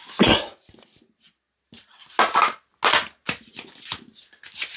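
Cardboard perfume carton being unfolded by hand: a sharp snap about half a second in, then a few shorter scrapes and knocks of the card.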